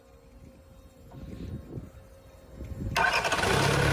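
A FAW 498 four-cylinder turbo diesel engine on a test stand is started: quiet for the first three seconds, then it fires and goes straight into a loud, steady run. It is a test start of a used engine, and it catches at once.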